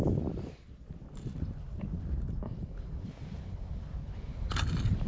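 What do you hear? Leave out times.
Wind noise on the microphone and handling rustles while a caught bass is unhooked.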